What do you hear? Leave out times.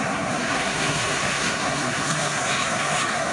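A standing locomotive running steadily: a continuous hiss and hum with a few steady tones, unchanging in level, with no chuffs or sudden sounds.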